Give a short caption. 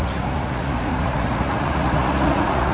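Interior of a Nova LFS Artic articulated bus under way.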